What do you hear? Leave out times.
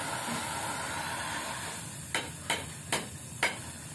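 Oxy-acetylene welding torch hissing steadily as it tack-welds a steel muffler seam.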